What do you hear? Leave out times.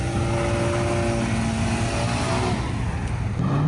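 Muscle car burnouts.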